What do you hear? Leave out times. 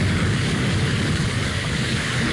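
Steady rushing noise of water, with low rumbling that swells and fades several times.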